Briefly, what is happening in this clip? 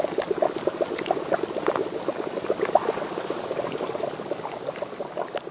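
Air bubbles escaping from dry riverbed sand as a thin sheet of water soaks into it.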